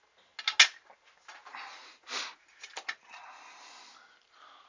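Small clicks and rustles of hand work on the headphone's jack board. The loudest is a sharp click about a second in, with a few smaller clicks and short hissing noises around it.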